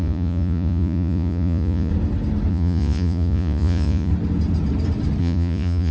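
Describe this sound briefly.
Interior of a Scania OmniCity CN230UB city bus under way: a steady drone from the running roof ventilation fan and the drivetrain over road noise, with scattered short rattles.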